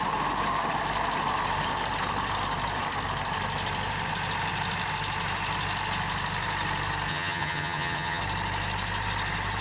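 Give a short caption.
TAFE 5900 DI tractor's diesel engine running steadily while it pulls a rotary tiller through dry soil.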